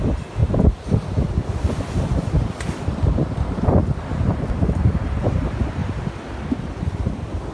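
Wind buffeting the microphone over the steady wash of surf breaking on a sandy shore, with gusts strongest in the first half.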